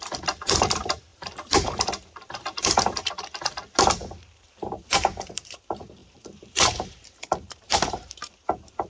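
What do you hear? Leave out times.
Odenwolf W machete chopping into a dead tree trunk.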